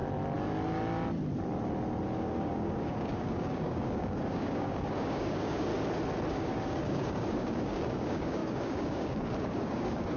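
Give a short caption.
Onboard sound of a Mirage 250 cruiser motorcycle riding among a pack of motorcycles. Its engine rises in pitch several times as it accelerates through the gears, with short breaks between the rises.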